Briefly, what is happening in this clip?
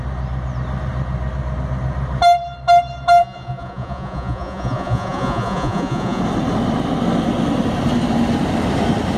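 Diesel passenger locomotive approaching with a steady low engine drone.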